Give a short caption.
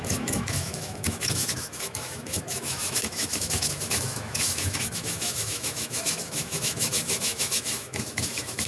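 Toothbrush bristles scrubbing the dusty plastic frame and blades of an old PC case fan: a continuous scratchy rubbing, broken by a few sharp clicks.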